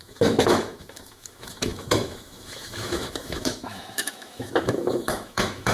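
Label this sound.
hammer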